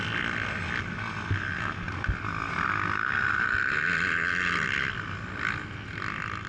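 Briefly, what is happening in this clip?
Honda CRF250R's single-cylinder four-stroke dirt bike engine being ridden.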